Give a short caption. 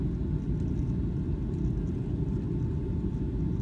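Cabin noise of a Boeing 757-200 flaring just above the runway: a steady low rumble of engines and airflow with a faint steady whine.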